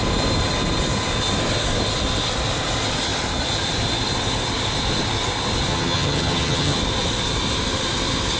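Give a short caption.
Small turbine helicopter idling on the ground with its main rotor turning, a steady engine whine over a broad rush of noise.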